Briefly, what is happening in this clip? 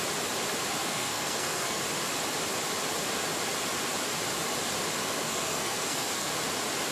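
River water pouring over a mill dam's spillway and crashing down a rocky cascade: a loud, steady rush of whitewater.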